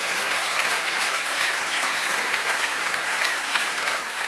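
Large audience applauding steadily, easing off near the end.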